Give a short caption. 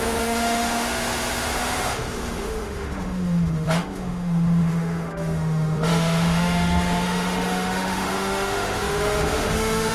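Toyota GT86 race car's 2.0-litre flat-four engine heard from inside the cockpit at race pace, its revs climbing steadily under throttle.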